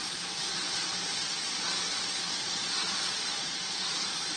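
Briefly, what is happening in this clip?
Silk reeling machines running: a steady whirring hiss with a faint constant hum underneath.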